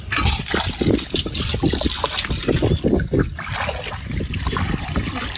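Shallow muddy water splashing and sloshing in irregular bursts as people wade waist-deep and sweep a round hand net through it, busiest in the first few seconds.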